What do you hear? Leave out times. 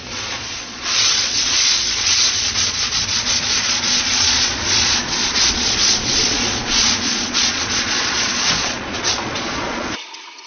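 Paper towel rubbed in fast back-and-forth strokes over the face of a plane-wood bowl, wiping in an oil finish by hand.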